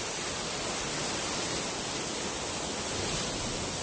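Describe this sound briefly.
Sea waves breaking and washing in over rocks onto a sandy beach.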